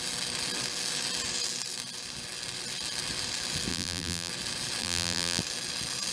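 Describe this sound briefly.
Electric arc welding a bead on thick steel plate: the arc crackles and sizzles steadily without a break.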